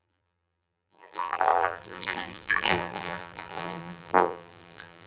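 Juice poured from a large plastic jug into a glass of ice, splashing and gurgling, starting about a second in. A few sharp knocks follow near the end.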